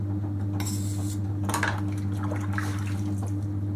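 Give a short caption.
Steady electric hum of a running potter's wheel.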